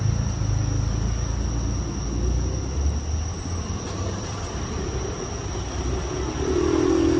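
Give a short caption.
Low rumble of passing traffic that swells and fades, with a thin steady high-pitched tone throughout.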